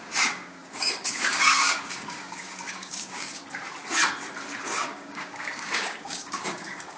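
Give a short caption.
Brown bear moving about in a bathtub: irregular splashes and knocks.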